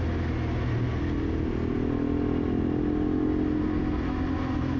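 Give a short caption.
Yamaha TW200's air-cooled single-cylinder four-stroke engine running steadily while the bike is ridden.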